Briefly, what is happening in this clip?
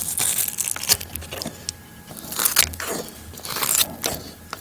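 Kitchen scissors snipping through a thick braised pork-neck steak into big chunks, with metal tongs handling the pieces, heard close up as repeated sharp cuts and scrapes.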